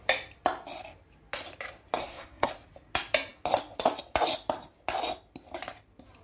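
A perforated metal ladle scraping and knocking against a metal pan as fried vegetables are scraped out into a steel mixer-grinder jar: an irregular run of metallic clinks and scrapes, a few a second.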